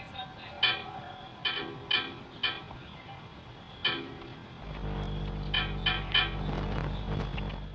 Ulu Pandan Bridge Sunset Way